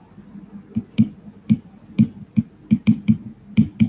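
Stylus tip clicking on a tablet's glass screen during handwriting: about nine sharp, irregularly spaced clicks starting about a second in.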